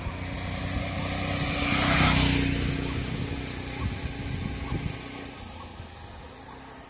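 A motor vehicle's engine running along the road. It grows louder to a peak about two seconds in, then fades away as it passes.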